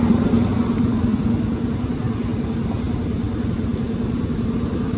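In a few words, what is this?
mechanical hum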